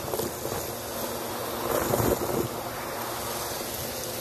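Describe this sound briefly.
Vacuum cleaner running while its nozzle sucks up a mix of sand, confetti, sequins and plastic bits from carpet, the debris crunching and rattling into the hose.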